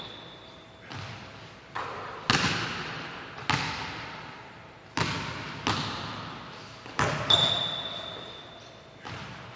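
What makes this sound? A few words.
basketball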